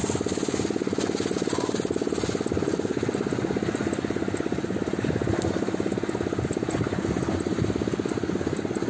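A small engine running steadily with a fast, even chugging pulse.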